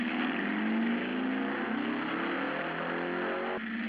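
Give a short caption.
Car engine accelerating hard, its pitch climbing through the gears and dropping back at each shift.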